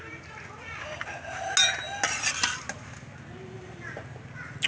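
A spatula scrapes stir-fried tofu, pork and bean sprouts out of a metal wok into a glass bowl, with one sharp ringing clink about two seconds in and a few short scrapes and knocks after it.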